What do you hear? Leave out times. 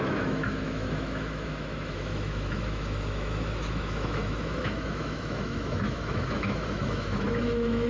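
Sany SY200C excavator running steadily while digging out a tree stump.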